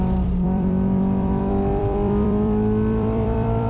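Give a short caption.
Renault Clio track car's engine running hard on a circuit.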